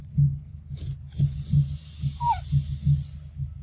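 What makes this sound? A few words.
monkey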